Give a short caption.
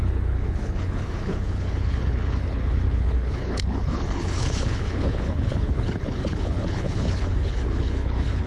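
Wind buffeting the microphone with a steady low rumble over the wash of open-sea waves.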